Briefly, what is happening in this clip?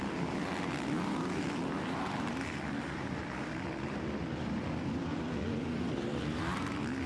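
Dirt bike engines of an enduro race, revving up and down as riders work the throttle through the track's obstacles.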